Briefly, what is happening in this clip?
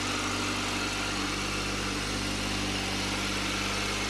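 2020 Toyota Supra engine with a newly installed Precision 6262 top-mount single turbo starting for the first time.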